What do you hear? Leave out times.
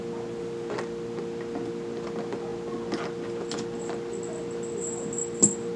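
Scattered faint clicks and taps, with a few sharper ones later on, from a thin rod being worked inside a paintball gun barrel to clear jammed, broken paintball pieces, over a steady low hum.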